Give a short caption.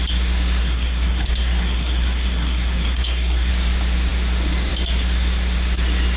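Computer mouse button clicks, each a quick press and release.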